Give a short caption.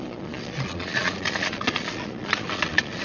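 Close-up chewing of a bite of fried, heavily breaded chicken sandwich.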